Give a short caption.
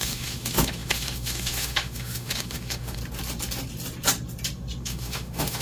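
Hot milk near the boil in a cast iron skillet, popping and crackling irregularly around a block of cream cheese, with a few louder pops. A low steady hum runs underneath.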